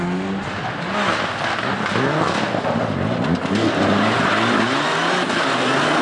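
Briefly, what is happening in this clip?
Mitsubishi Lancer Evolution rally car's turbocharged four-cylinder engine revving hard.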